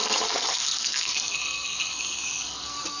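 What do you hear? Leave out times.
Water pump with a pink 3D-printed impeller, driven by a 775 DC motor, running. Several high steady tones come first, broken by short drop-outs.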